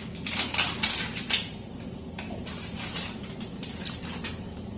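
Plastic wrapping crinkling and crackling as a toy capsule is unwrapped by hand, with a dense run of sharp crackles over the first two seconds and fainter ones after.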